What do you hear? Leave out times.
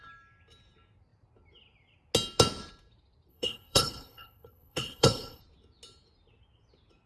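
Hammer striking a steel punch against the race seat of a Toyota 8-inch differential's cast-iron housing, peening down raised metal so the new bearing race will seat fully. Sharp ringing metal strikes come singly or in quick groups of two or three.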